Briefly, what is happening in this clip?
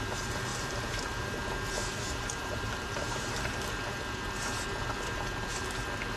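Spaghetti being stirred with metal tongs in a stainless steel pot of boiling water on an induction cooktop.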